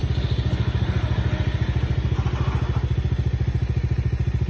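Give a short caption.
A vehicle engine idling steadily nearby: an even low rumble.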